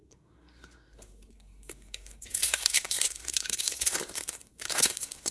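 Foil wrapper of a 2019 Topps Chrome Update baseball card pack torn open and crinkled by hand, a dense crackling that starts about two seconds in and runs for about three seconds.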